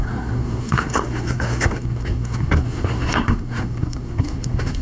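Laser-cut plywood model pieces being pressed together by hand: a few short, light clicks and taps as a wooden disc is pushed down over the pegs of a larger wooden disc, over a steady low hum.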